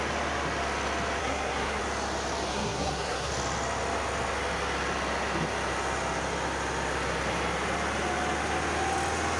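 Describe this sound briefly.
Massey Ferguson tractor's diesel engine running steadily and hard under heavy load, pulling an overloaded trolley with its front wheels lifted.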